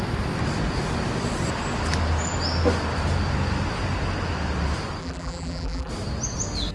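Outdoor nature ambience: a steady rushing noise with a thin high steady tone, and short bird-like chirps about two and a half and six and a half seconds in.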